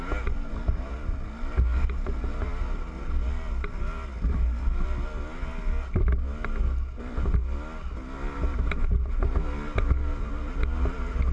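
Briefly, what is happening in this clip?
KTM 200 EXC two-stroke dirt bike engine revving up and down under load on a rough rocky trail, its pitch rising and falling with the throttle, with heavy wind rumble on the helmet camera's microphone.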